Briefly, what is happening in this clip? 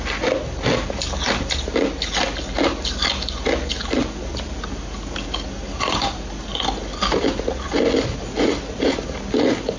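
Hard clear ice being bitten and chewed close to the microphone.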